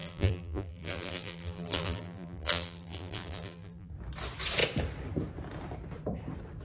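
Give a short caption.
Carpet installation tool work: an irregular run of sharp clicks and knocks.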